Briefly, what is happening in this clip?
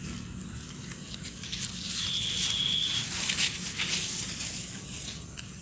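Eggplant leaves rustling and brushing against a handheld phone as it is pushed among the plants, in scattered soft scrapes and clicks over an outdoor hiss.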